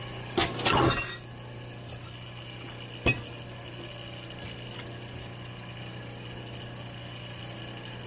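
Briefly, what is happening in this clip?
Herman Schwab 20-ton clicker press running with a steady hum.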